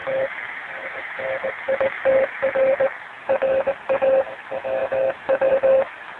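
Morse code (CW) signal on 8010 kHz from a RadioShack portable shortwave receiver's speaker. A single mid-pitched beep tone is keyed on and off in short and long elements over steady hiss and static. It is a full Morse message, not a single-letter beacon.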